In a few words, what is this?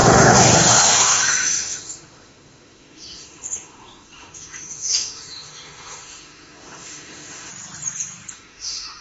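bird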